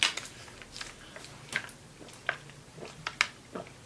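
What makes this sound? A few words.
foil wrapper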